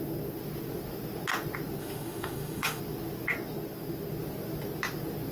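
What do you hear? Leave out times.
Small sharp clicks, about nine at irregular spacing, from a small screwdriver working at the set screw in a handheld microphone's metal body, over a steady low hum.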